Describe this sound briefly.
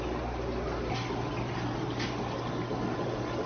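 Steady running and trickling water from the aquariums' filtration, a continuous hiss with a low hum underneath.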